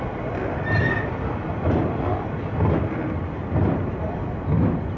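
A freight train of loaded double-deck car-transporter wagons rolling past at speed, a steady rail rumble with a regular thud of the wheels about once a second. A brief high wheel squeal about a second in.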